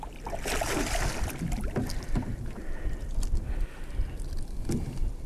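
Scattered knocks and clatter of handling on a small fishing boat, over a steady low rumble of wind on the microphone.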